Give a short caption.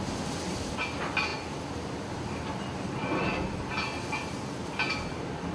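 Storm wind and heavy sea rushing against the microphone.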